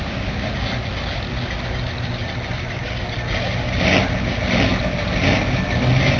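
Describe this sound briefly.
Engines of classic cars running as the cars drive slowly past one after another.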